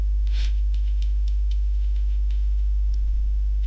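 Computer keyboard keystrokes, a scattered run of single clicks as a short phrase is typed, over a steady low hum that is louder than the typing.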